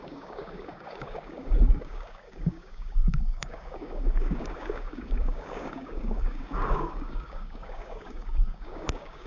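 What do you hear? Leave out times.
Water sloshing and splashing in uneven surges as someone wades through shallow water, with a few faint clicks.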